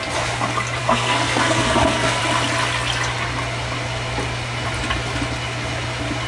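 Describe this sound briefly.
Rushing water.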